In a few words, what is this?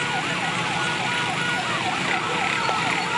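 siren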